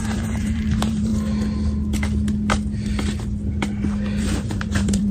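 Footsteps in dry leaf litter and a stick poking at a small campfire of coals, with scattered faint crackles and clicks over a steady low hum.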